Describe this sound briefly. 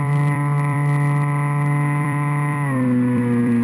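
Brushless outboard motor (Turnigy L3010B-1300) turning an APC 10x6 propeller on an FPV flying wing, heard from the wing's onboard camera.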